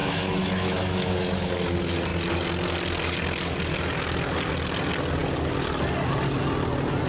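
Piston engines of two single-engine propeller warbirds flying past in formation: a loud, steady propeller drone whose pitch falls slightly in the first few seconds as they go by.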